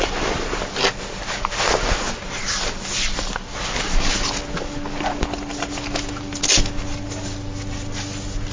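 Horse rug being put on: the nylon rug fabric rustles and its straps and fastenings are handled at the chest, with small clicks. One sharp click comes about six and a half seconds in.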